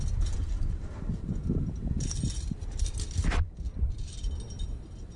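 Metal climbing hardware (carabiners and quickdraws racked on a harness) clinking and jingling as a climber moves up the rock, over a steady low rumble. A single sharp knock comes just under three and a half seconds in.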